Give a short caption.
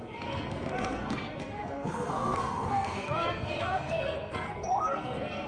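A basketball being dribbled on an indoor gym court, a run of repeated bounces, with players' sneakers and shouting voices from the players and spectators around it.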